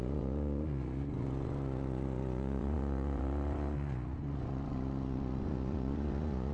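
Motorcycle engine accelerating under load, its pitch climbing steadily and then dropping sharply as it shifts up, twice: about half a second in and again about three and a half seconds in.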